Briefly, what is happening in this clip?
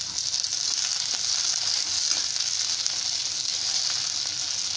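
Chopped okra, onion, green chillies and tomato sizzling in hot oil in a stainless steel pan, stirred with a spatula that scrapes lightly against the pan.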